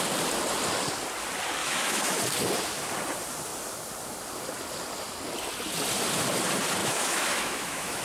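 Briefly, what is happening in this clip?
Sea waves breaking on the shore.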